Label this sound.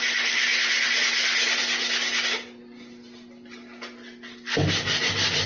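hand sanding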